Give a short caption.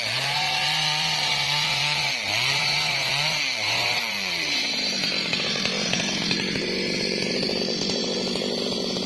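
Stihl MS440 two-stroke chainsaw cutting through a durian log.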